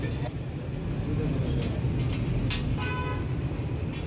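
Busy street-stall ambience of background chatter and traffic noise, with a vehicle horn tooting briefly about three seconds in and a few sharp clacks of cooking utensils.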